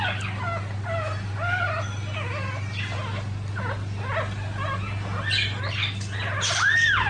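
A newborn poodle puppy, one day old, squeaking and whimpering while held in a hand, in short rising-and-falling cries, several a second, with a longer, louder cry near the end. A steady low hum runs underneath.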